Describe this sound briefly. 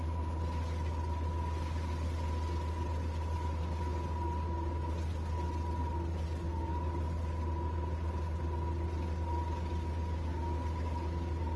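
Engine of a work vehicle driving slowly over muddy ground.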